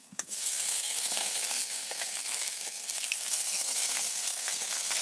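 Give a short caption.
Small spice-coated fish frying in hot oil in a kadai, a loud sizzle full of spattering crackles.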